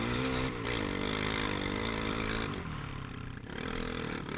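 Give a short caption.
Quad (ATV) engine being ridden hard, its pitch rising and falling over and over as the throttle is worked, over constant wind rush on the helmet-mounted microphone.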